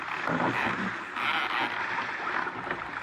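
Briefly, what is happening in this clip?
Water rushing and splashing along the hull of an RS Aero sailing dinghy under way, in uneven surges.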